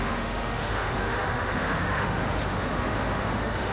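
Articulated lorry pulling a refrigerated semi-trailer at low speed, its diesel engine running with a steady rumble and road noise.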